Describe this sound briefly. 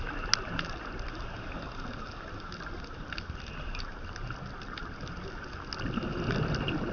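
Scuba diver's regulator breathing, heard underwater through a GoPro housing.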